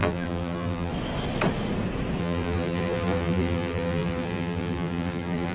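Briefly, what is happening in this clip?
Machete chopping a young green coconut on a wooden block.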